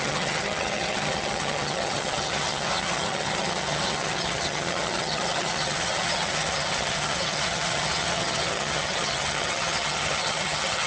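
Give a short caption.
Airbus A320 jet engines at takeoff power during the takeoff roll: a loud, steady rushing noise.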